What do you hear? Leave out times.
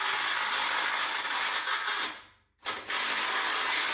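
Cordless impact wrench hammering, undoing the upper control arm shaft bolts on a Holden HQ front chassis. Three long runs with two brief stabs of the trigger between them.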